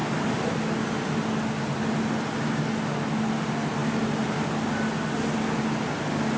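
Steady rumble with a low, even hum inside a carriage of an MTR Tung Chung line K-stock electric train.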